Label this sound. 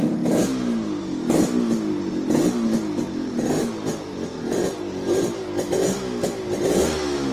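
motorcycle engine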